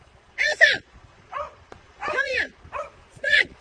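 A dog barking in a run of about five barks, one of them drawn out near the middle.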